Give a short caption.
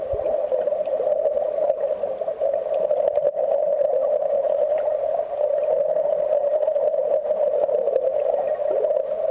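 Steady, muffled underwater noise picked up by a camera held below the surface, a constant rushing hum without breaks.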